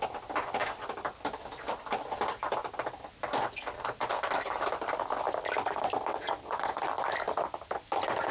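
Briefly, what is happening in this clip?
Water sloshing and lightly splashing as several HEXBUG Aquabot Wahoo robot fish swim around a plastic tub, their small tail propellers churning the surface, with many small ticks and plinks throughout.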